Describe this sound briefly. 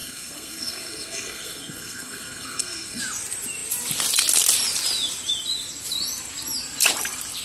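Snakehead thrashing in shallow muddy water as hands grab at it.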